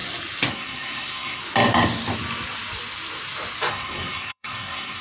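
Minced onion frying in a pan with a steady sizzle as minced meat is tipped in, with a few knocks against the pan, the loudest about two seconds in.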